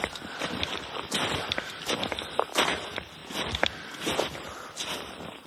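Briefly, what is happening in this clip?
Footsteps in deep snow.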